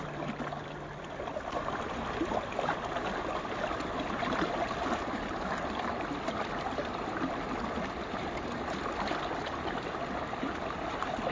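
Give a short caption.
Shallow creek water running steadily, with a fine splashing, gurgling texture.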